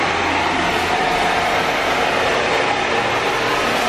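Hand-held hair dryer blowing steadily, a loud even rush of air over a freshly shaved head.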